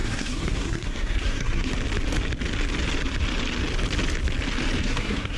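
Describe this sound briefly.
Wind buffeting a mountain bike's action-camera microphone, with the tyres rolling over a gravel trail and the bike rattling on a fast descent.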